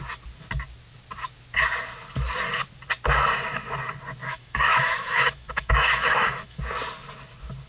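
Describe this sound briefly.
Close-by work noises of a floor tile installation: scattered knocks and clicks.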